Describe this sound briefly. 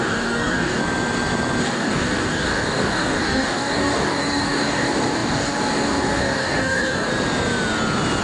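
Brushless electric motor and pusher propeller of a Bixler 2 RC plane heard from its onboard camera: a steady whine over a rush of wind.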